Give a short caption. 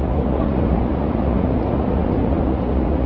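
Steady low rumble of busy city street noise and traffic.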